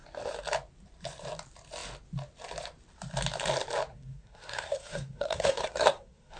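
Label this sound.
hairbrush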